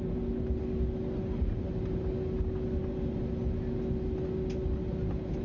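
Steady cabin noise of an Airbus A320neo taxiing after landing: a low rumble under a steady hum from its Pratt & Whitney PW1100G geared turbofans at taxi idle.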